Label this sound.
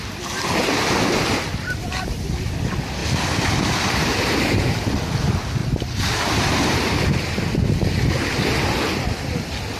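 ocean waves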